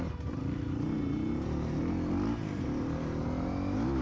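Dirt bike engine revving up and down under throttle while riding off-road, its pitch rising and falling quickly several times near the end.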